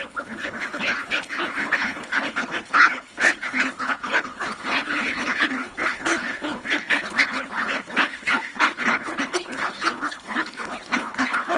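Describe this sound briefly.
A flock of young ducks, about 40 days old, quacking and chattering continuously as they feed, many birds calling over one another, with many quick clicks throughout.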